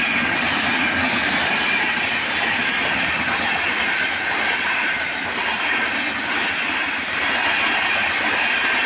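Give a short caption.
Passenger coaches of an express train rushing past at speed: a steady rumble and clatter of wheels on rail.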